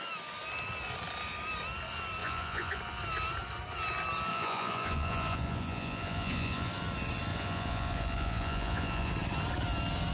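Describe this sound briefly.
Small motor of a handmade remote-controlled mini Massey Ferguson 385 tractor whining steadily as it hauls a heavily loaded sugarcane trolley, its pitch wavering slightly with the load.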